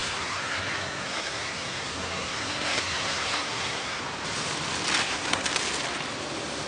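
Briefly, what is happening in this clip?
Plastic shopping bags rustling and crinkling as they are packed into a car boot.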